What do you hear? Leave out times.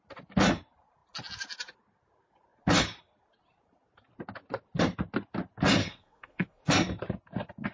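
Goat kids' hooves thumping and clattering on a wooden teeter board as they jump on and off it, with heavy knocks as the board tips.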